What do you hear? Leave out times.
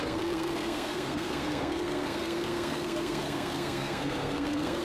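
Motorcycle engines running hard on a wall-of-death drum, the pitch rising and falling over and over as the bikes circle the wall. Very loud throughout.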